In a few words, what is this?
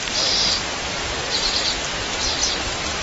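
bird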